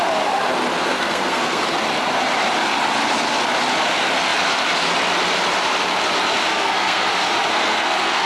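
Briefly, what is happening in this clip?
A pack of street stock race cars racing on an oval, their engines running together in a dense, steady noise.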